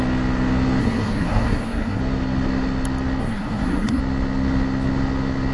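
Hero Splendor motorcycle's single-cylinder four-stroke engine running at a steady cruising speed through an aftermarket RX100-style silencer, a constant exhaust note heard from the rider's seat.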